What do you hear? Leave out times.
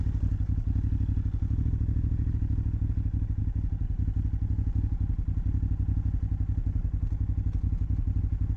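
KTM 950 motorcycle's V-twin engine running as the bike rides a rough dirt trail.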